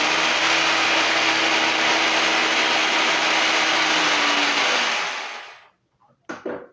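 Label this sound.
electric saw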